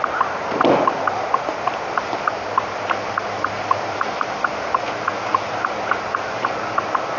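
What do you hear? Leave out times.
A man's shoes knocking on a 2x2 wooden board laid across two cinder blocks.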